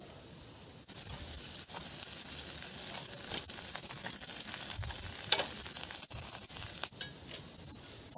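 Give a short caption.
Metal tongs clicking and tapping against a charcoal grill's grate and an enamel bowl as toasted bread slices are turned and lifted, about a dozen separate sharp clicks, over a faint sizzling hiss from the grill.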